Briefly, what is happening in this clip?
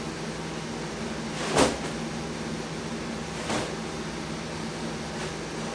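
Sharp thumps from a sandbag being lifted and lowered in a repeated exercise.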